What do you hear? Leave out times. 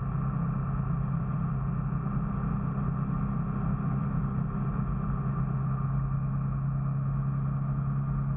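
Steady engine drone of a motor vehicle running at an even pitch.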